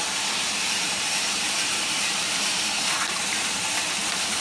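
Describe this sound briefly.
Small drum coffee roaster running with a batch of robusta beans tumbling inside: a steady rushing noise, with a few brief clicks.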